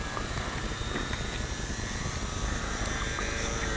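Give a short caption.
Sport Cub S RC plane's small electric motor whining faintly over steady background hiss.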